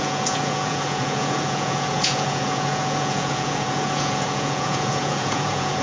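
Cauliflower pieces broken by hand and dropped into a saucepan of chicken stock, giving a couple of soft clicks, about half a second and two seconds in, over a steady hum.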